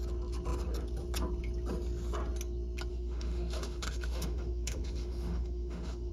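Light, irregular clicks and scrapes of a brass pressure relief valve being threaded by hand into a galvanized pipe elbow, over a steady low hum.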